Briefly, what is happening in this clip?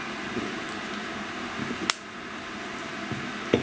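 Tableware and a drink can being handled at a table: a few sharp knocks.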